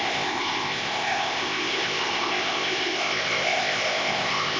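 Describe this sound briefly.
2016 Victory Empulse TT electric motorcycle whining on a Dynojet chassis dyno, pitch falling as it coasts down.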